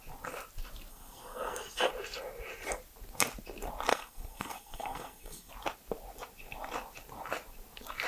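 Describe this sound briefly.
A person biting and chewing Hong Kong egg waffle, a close run of crisp crunching clicks.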